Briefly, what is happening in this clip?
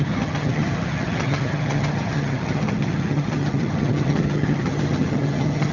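Diesel locomotive hauling a passenger train past at speed.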